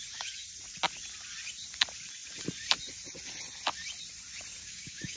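Tabby cat rubbing its head against a mesh sneaker and pawing at it, its fur and claws scuffing the fabric, with a few sharp clicks about a second apart and a run of soft knocks near the end.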